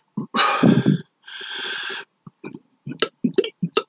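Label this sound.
burp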